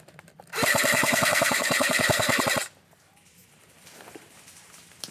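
Airsoft rifle firing a full-auto burst of about two seconds, a fast even rattle of about fourteen shots a second, starting about a second in. A few faint clicks and knocks follow near the end.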